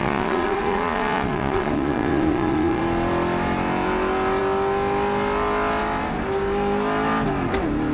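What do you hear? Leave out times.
Race car engine heard from inside the cockpit, running hard on track. Its pitch climbs under acceleration, breaks sharply at gear changes, and falls away as the car slows for corners, several times over.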